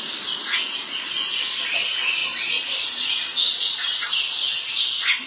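Lovebird chick giving short, high squawks several times while held in the hand and having its eye wiped, over a steady hiss.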